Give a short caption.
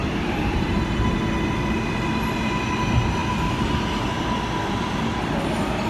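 New York City Subway 7 train of R188 cars pulling out of the station, its wheels rumbling on the rails.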